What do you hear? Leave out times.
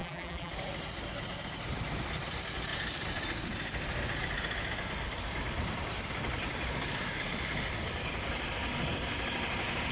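Road traffic: vehicle engines running, heard as a steady, loud rumbling noise.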